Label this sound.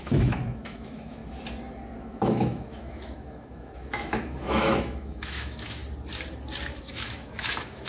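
mortar and pestle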